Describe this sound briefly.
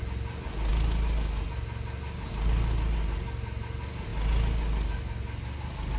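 1999 Mazda Miata's four-cylinder engine idling roughly at about 800 rpm on its first start-up.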